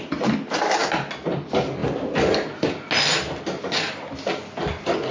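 Close-up eating and food-handling noises as a lahmacun is held and bitten: an irregular run of short rustles, clicks and knocks, with one louder rustle about three seconds in.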